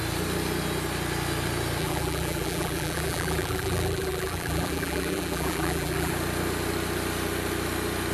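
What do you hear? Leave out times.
Wood-Mizer LX150 band sawmill running under load, its engine going steadily as the band blade cuts lengthwise through a cherry log.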